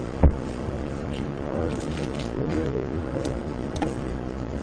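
Someone chewing a mouthful of seaweed-wrapped triangle kimbap over a steady room hum, with one sharp low thump about half a second in and faint voices in the background.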